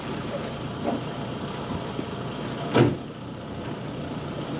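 A few dull thumps on a catamaran's deck as someone moves about and sits down, the loudest about three seconds in, over a steady low rumble.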